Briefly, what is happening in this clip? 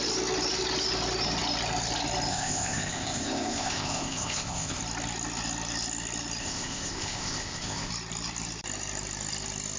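Ursus C-360 tractor's four-cylinder diesel engine running steadily under load while pulling a mounted plough through stubble.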